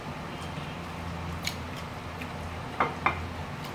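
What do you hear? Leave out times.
Chopsticks clicking lightly against each other and the plates.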